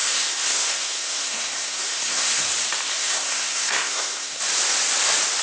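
Plastic sheeting rustling and crinkling as it is handled and lifted on a telescopic pole, with a single light click about three and a half seconds in.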